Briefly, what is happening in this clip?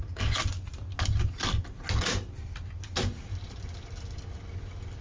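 Clicks and clunks of a JVC cassette deck's cassette door and transport keys being worked by hand.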